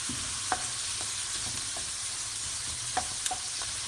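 Diced onion and garlic sizzling steadily in olive oil in a stainless steel pan, stirred with a wooden spoon that knocks against the pan several times.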